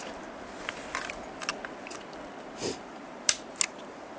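Small metallic clicks and handling rustle of rifle cartridges being handled and loaded, a scattered run of soft clicks with two sharper ones near the end.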